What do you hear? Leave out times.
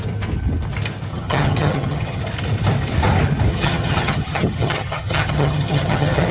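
Car crusher at work: its engine runs steadily while a car body is crushed.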